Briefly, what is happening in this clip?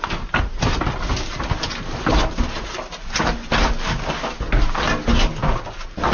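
Irregular footsteps and scuffs, with wind rumbling on the microphone.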